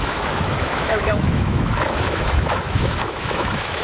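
Wind buffeting the microphone in gusts over the steady rush of a shallow, rocky stream.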